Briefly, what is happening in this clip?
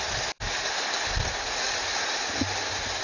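Heavy thunderstorm rain pouring down, a steady loud rush, with strong wind gusting against the microphone in irregular low buffets.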